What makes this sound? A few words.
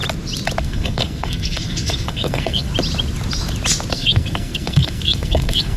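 chick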